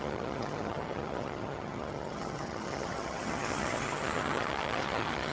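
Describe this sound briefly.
Sea waves washing onto a shore.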